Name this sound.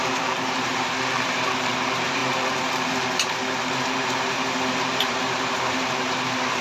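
electric fan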